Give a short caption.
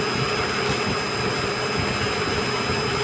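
Steady, loud running noise of a reverse-osmosis plant's pumps and motors, a dense hiss with several steady whining tones over it, and water jetting from the membrane pipework.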